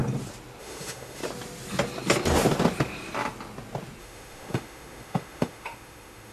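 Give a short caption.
Rummaging among small metal objects: three bursts of clinking and jingling.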